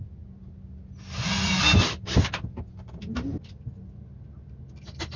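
Workshop handling sounds: a short rising rush of noise ending in a sharp knock about one and a half seconds in, then a few light clicks, with quiet room tone around them.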